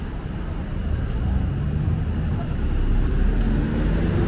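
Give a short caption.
Steady traffic noise of a city street.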